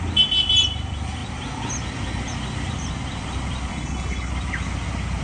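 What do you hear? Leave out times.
Outdoor ambience.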